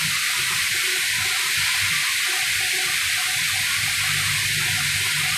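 Steady, even hiss with a faint low hum beneath, without distinct knocks or clicks.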